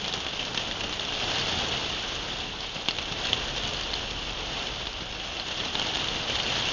Caen, France - Rain
Normandy rain recorded under a plastic roof with Zoom H6
26 April, 15:33